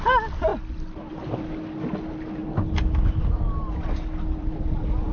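Wind rumbling on the microphone and water lapping against a small fishing boat, over a faint steady hum. A brief voice sounds at the very start, and there is a single sharp click about three seconds in.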